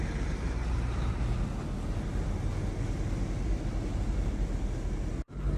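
Heavy trucks passing on a wet road: a steady low diesel rumble under a hiss of tyres on wet asphalt. The sound drops out suddenly for a moment near the end, then comes straight back.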